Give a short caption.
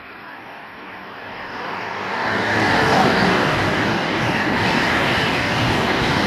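Amtrak Northeast Regional train hauled by a Siemens ACS-64 electric locomotive running through at nearly 120 mph.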